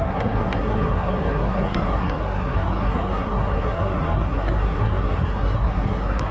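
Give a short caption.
Red Railion diesel-hydraulic shunting locomotive passing close by, its engine running with a steady low rumble.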